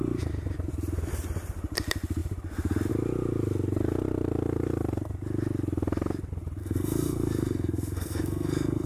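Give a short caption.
Honda Grom's 125 cc single-cylinder four-stroke engine running as the bike is ridden off-road.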